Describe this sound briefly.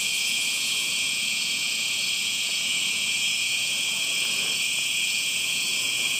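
Steady insect chorus, a continuous high-pitched trilling that never lets up.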